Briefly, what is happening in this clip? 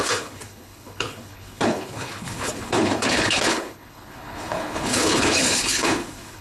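Hammer and punch knocking rivets out of an aluminum jon boat's transom.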